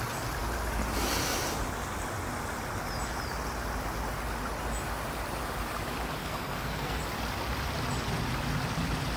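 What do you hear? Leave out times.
A small stream running over rocks into a pond, making a steady rushing, trickling water noise.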